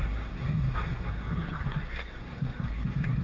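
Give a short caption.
Kayak paddle strokes, the blades dipping and splashing in the creek water with drips in between, over a low rumble.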